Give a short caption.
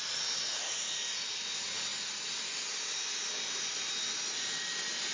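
Dyson Supersonic hair dryer running steadily.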